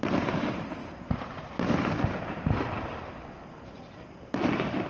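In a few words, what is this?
fireworks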